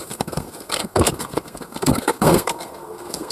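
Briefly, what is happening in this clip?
Scattered knocks and taps from hand work on the container's fittings.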